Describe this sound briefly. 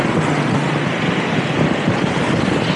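Steady riding noise from a motorbike moving through town traffic: its engine running with the rush of moving air.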